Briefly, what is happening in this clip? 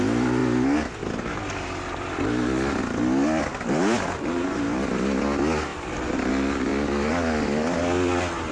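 Beta 300 two-stroke enduro motorcycle engine, revving up and falling back over and over as the rider works the throttle, with brief dips between the pulls.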